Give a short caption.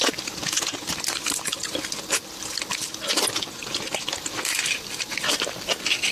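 Eating raw giant red shrimp: shells peeled and cracked by hand, with wet sucking of the heads and chewing. Irregular crackles and clicks come in busier spells with short lulls between them.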